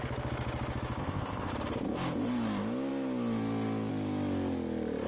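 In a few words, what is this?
motorcycle engine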